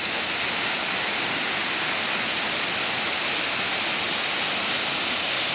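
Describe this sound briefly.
Waterfall plunging down a rock face into a pool: a steady rush of falling water.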